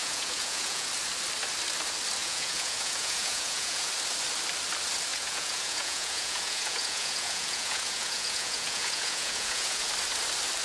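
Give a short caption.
Heavy downpour, rain and possibly hail drumming on a street and a tiled roof as a steady, dense hiss.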